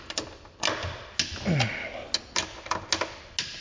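A hand ratchet clicking in irregular short runs as bolts are worked loose from a car's plastic undertray, with a brief low voice sound near the middle.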